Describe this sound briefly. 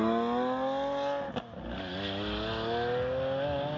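Lamborghini Aventador S Roadster's V12 accelerating hard.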